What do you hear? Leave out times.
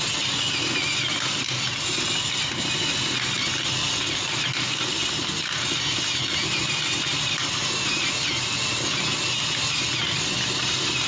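Pepper mill being twisted to grind black pepper: a steady gritty crunching with many small ratcheting clicks, without pause.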